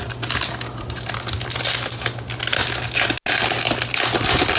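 Foil wrapper of a trading card pack crinkling and tearing as it is ripped open by hand and the cards are pulled out, in many short rustles with the loudest near the end.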